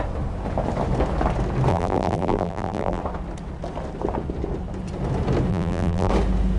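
Irregular crackling and crunching of dry pine needles and twigs on a forest floor, over a faint low steady hum.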